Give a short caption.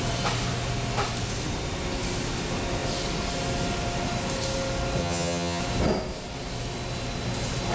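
495-ton Sumitomo injection molding machine running, a steady mechanical hum with a few light clicks.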